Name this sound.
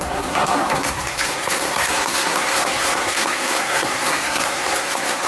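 applause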